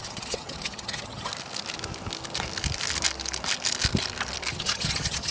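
Metal spoon stirring and scraping instant noodles in an aluminium pot on a portable stove, a dense run of clinks, scrapes and crackling that grows busier in the second half.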